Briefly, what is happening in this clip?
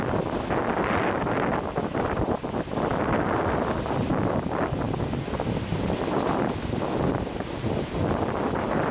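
High, muddy river water pouring over a low dam and churning below it, a steady loud rush, with strong wind buffeting the microphone in gusts.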